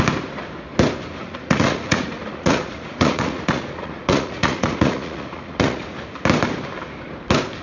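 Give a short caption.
Fireworks display.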